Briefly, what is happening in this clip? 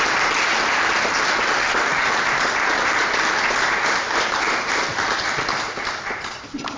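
Small audience applauding.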